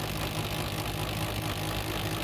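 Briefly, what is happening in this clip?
Impact wrench hammering steadily on a gear puller's forcing screw, pulling the blower pulley off its shaft.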